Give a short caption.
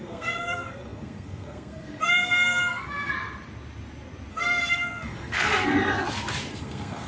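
Domestic cats meowing in long, drawn-out calls during a mating approach by a tom toward a female. There are four calls.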